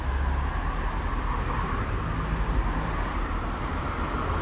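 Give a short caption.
Road traffic noise from a queue of cars and passing vehicles: a steady hum of engines and tyres with a low rumble.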